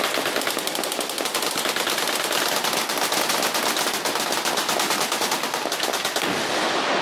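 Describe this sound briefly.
Massed machine-gun fire: many automatic weapons on a firing line shooting at once in continuous, overlapping bursts.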